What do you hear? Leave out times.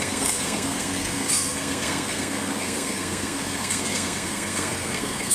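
Biscuit flow-wrap packing machine and its infeed conveyor running.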